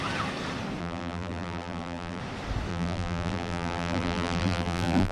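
Ocean surf: waves breaking and washing in steadily, with wind rushing over the microphone.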